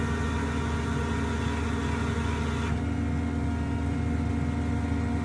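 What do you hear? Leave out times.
Fraste drilling rig's engine and hydraulics running steadily while drilling a geothermal borehole. Its tone shifts slightly a couple of times, with a few faint clicks.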